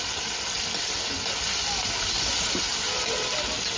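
Chopped onions sizzling in hot oil in a kadai, with a steady frying hiss. A flat metal spatula stirs them, scraping and knocking against the pan a few times.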